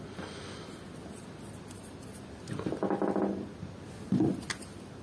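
Small handling sounds of a power cable and hand tools on a tabletop: a short rattle about three seconds in, then a single knock and a faint click a second later.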